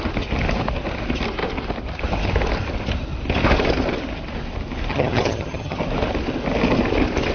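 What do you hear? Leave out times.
Commencal Meta mountain bike riding down a dry, dusty dirt trail: steady tyre noise on the dirt and the bike rattling over bumps, with wind rumbling on the microphone.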